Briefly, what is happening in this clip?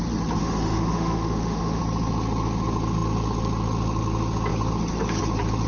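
Diesel engines of a JCB backhoe loader and an HMT 3522 tractor running steadily together while the backhoe digs and loads soil.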